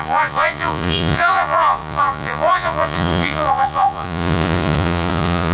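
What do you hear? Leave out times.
A man speaking loudly through a handheld megaphone, his voice harsh and distorted, in long phrases broken by short pauses, with street traffic in the background.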